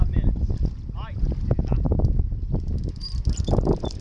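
Wind buffeting the microphone on a boat at sea, a steady low rumble with scattered knocks, and a voice heard indistinctly at moments.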